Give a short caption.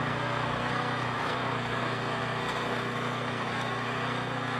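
Small gasoline engine of a hydraulic log splitter running steadily at a constant speed.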